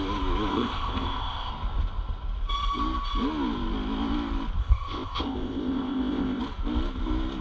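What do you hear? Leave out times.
Off-road motorcycle engine being ridden hard, its revs rising and falling over and over as the throttle is opened and shut.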